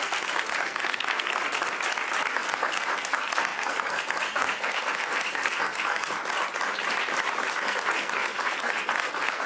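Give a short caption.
Audience applauding, a standing ovation.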